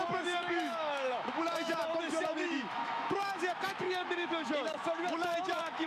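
A man's voice shouting excitedly without pause, pitch rising and falling in quick calls: a commentator's call of a goal.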